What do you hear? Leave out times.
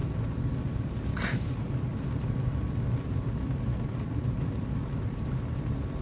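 Steady low rumble of a car, heard from inside its cabin.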